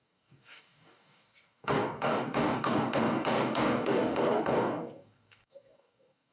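Claw hammer driving a peg into a hole in an oak board: a quick run of about a dozen sharp blows, about four a second, starting about one and a half seconds in and lasting just over three seconds.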